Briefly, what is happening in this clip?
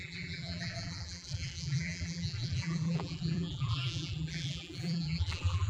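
Small birds chirping continuously over a steady insect drone.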